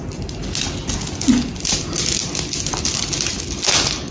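A clear plastic bag crinkling as a baby grabs and handles it. It makes a run of short crackles starting about a second in, with the loudest crackle near the end.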